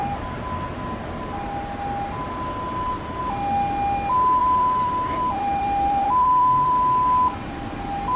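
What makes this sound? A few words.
ambulance siren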